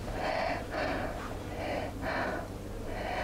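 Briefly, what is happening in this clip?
An elderly man breathing audibly in short, soft, uneven breaths while he gathers himself before answering.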